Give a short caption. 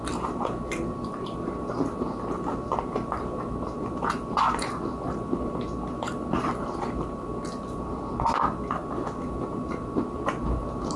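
Close-up chewing and biting of mincemeat pie with pastry crust, with several sharp clicks of a metal fork against the foil pie tin. A faint steady tone sits underneath.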